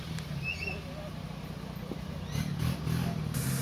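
Engine of a modified Suzuki Samurai off-road special running as it crawls along a rough track, the throttle worked unevenly.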